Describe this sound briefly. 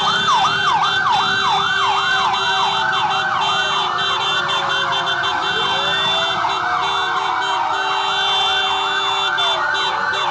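Several emergency-vehicle sirens from ambulances and fire trucks sounding at once and overlapping: fast, repeated yelps over slower rising-and-falling wails, with a steady low tone underneath.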